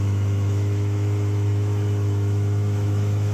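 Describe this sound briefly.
1979 Johnson 9.9 hp two-cylinder two-stroke outboard running at a steady low speed.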